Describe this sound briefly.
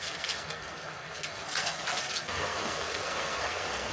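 A few sharp clinks and rustles.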